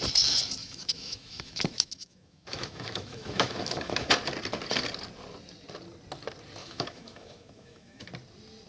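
Cardboard Hot Wheels 20-pack box being handled and pulled open: rustling, scraping and irregular knocks of card, with bumps from hands close to the microphone. There is a brief silent gap about one and a half seconds in.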